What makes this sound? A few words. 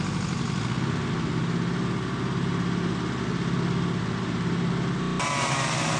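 tractor engine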